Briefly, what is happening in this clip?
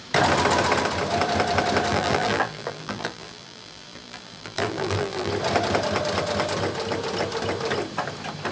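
Electric sewing machine straight-stitching a hem, its needle strokes running in a fast, even rhythm.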